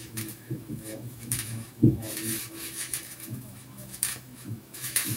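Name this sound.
crochet hook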